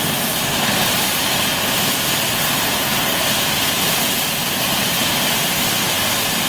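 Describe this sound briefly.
Eurocopter EC135 helicopter running on the ground with its main rotor turning: a steady high turbine whine over rotor noise, unchanging in level.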